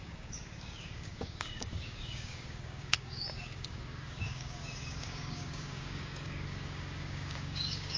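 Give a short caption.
Sharp knocks and scrapes of a ladle and hands working thick, cooked pearl millet dough in a clay pot, with wet squelching as the dough is squeezed into balls. Birds chirp throughout.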